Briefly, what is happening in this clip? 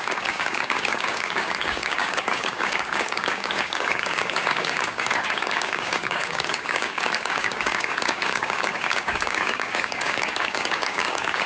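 Theatre audience applauding, dense many-handed clapping that holds steady without a break.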